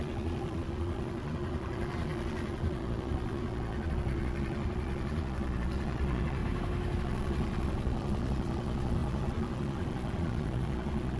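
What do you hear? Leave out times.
Aqua Massage hydro massage bed running: a steady machine drone with a constant hum, as jets of water spray back and forth against the underside of its cover.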